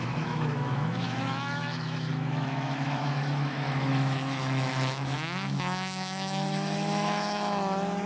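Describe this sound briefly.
Several race cars running on a circuit, among them a Hayabusa motorcycle-engined race car, their engines revving up and down in pitch as they brake, shift and accelerate past.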